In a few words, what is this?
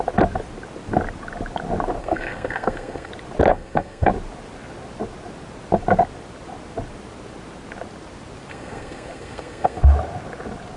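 water splashing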